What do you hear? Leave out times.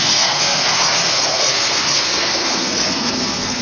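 Boeing 737-400's CFM56-3 turbofan engines at takeoff power as the airliner accelerates down the runway past the listener.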